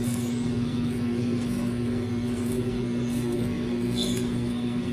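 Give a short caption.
Baby Aldabra giant tortoises munching crisp lettuce leaves, a soft irregular patter of small bites and crunches, over a steady low mechanical hum. A few short high chirps come and go.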